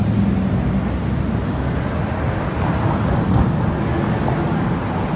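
Street traffic: passing and idling cars give a steady road noise with a low engine hum, which is strongest at the start.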